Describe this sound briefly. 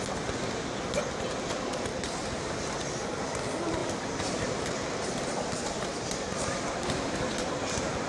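Steady hubbub of a sports hall full of people drilling kickboxing combinations: a wash of voices and movement, with a handful of sharp smacks of gloves hitting pads scattered through it.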